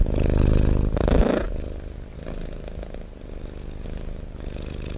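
Domestic cat purring, a steady fast rumble that settles in about one and a half seconds in, after a louder opening stretch.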